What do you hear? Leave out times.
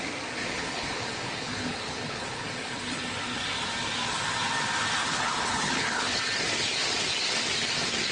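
Running sound of an H0 model Stadler KISS electric multiple unit fitted with an ESU sound decoder: a steady rushing noise of the decoder's electric-train running sound and the wheels rolling on the model track.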